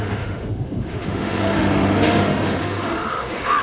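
Crows cawing, with a clear call near the end, over a low steady hum.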